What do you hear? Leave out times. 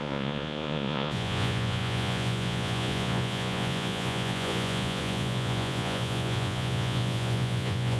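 Motorboat engines running at speed with water rushing and splashing.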